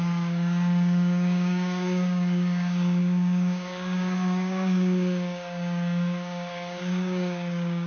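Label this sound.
sander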